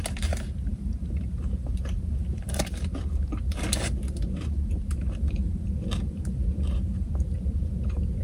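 Close-up mouth sounds of someone biting into an In-N-Out Double-Double burger and chewing it. There is a bite right at the start, then steady chewing with scattered small clicks and a couple of louder crunches midway.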